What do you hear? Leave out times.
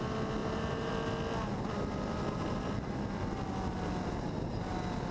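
Motorcycle engine heard from on board while riding, with heavy wind rush on the microphone. The engine pitch falls and rises several times as the bike slows and speeds up.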